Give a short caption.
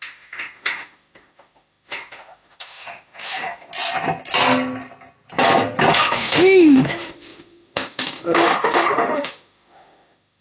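Metal clinking and clattering as the exhaust bolts are worked loose with a socket wrench and the exhaust is pulled off a Kohler Courage lawn-tractor engine.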